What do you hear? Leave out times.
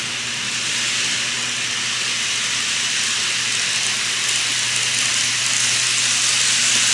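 N gauge model trains running on the track: a steady hiss-like rush of small wheels rolling on the rails, with a low steady hum beneath.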